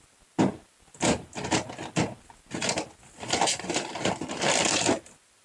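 Hands rummaging through and handling plastic and silicone fidget toys: a run of irregular clicks and rustles that starts just under half a second in and stops about four and a half seconds in.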